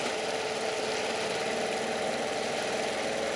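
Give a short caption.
Outboard motor on an inflatable boat running under way.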